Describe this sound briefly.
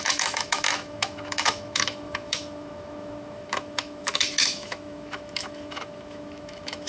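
Irregular clicks, taps and rattles of a plastic cooling fan being handled and fitted into the sheet-metal back panel of a hard-drive enclosure.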